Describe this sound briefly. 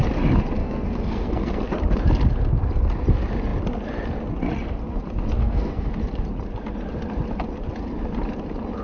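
Mountain bike ridden fast along a dirt track: wind buffeting the microphone over the rattle of the bike and tyres on the rough ground.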